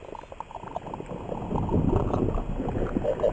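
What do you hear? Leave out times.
Amplified pond-water recording: faint, irregular crackling and gurgling.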